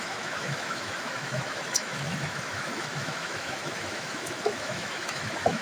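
Small river cascade splashing steadily over rocks, with a single sharp click about two seconds in.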